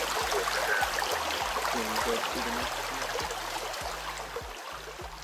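A shallow stream running over rocks: a steady rush of water that grows quieter near the end.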